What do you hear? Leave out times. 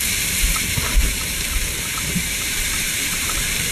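Grilled cheese sandwich frying in a nonstick skillet.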